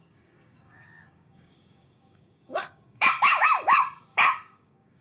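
Puppy barking: a quick run of about six short, high-pitched yaps starting nearly three seconds in.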